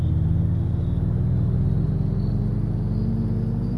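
Edited-in outro sound: a steady low drone with engine-like texture and a faint tone rising slowly above it.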